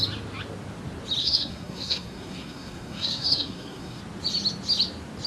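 Songbird chirping in short, high phrases, about five of them spaced a second or so apart, over a faint steady outdoor background.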